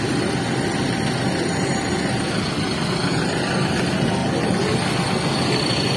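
Motor scooter's small engine running, with steady road and traffic noise.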